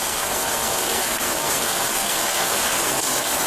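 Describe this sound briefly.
Steady rushing and trickling of aquarium water, slowly growing a little louder.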